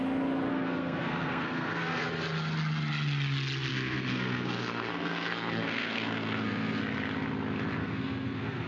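Propeller-driven light aircraft passing overhead, its engine drone steady with the pitch dropping about two and a half to three and a half seconds in as it goes by.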